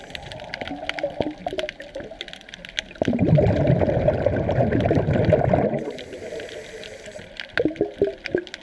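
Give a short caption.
A diver breathing through a scuba regulator, heard underwater.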